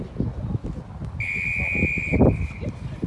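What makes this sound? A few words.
whistle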